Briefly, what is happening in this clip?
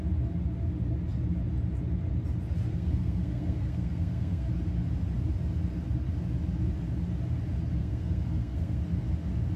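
Steady, loud machinery hum and rumble with several steady low tones, typical of equipment running in a commercial kitchen.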